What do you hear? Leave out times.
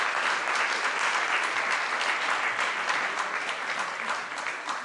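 Audience applauding, with many hands clapping at once.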